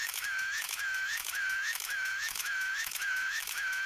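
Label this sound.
camera shutter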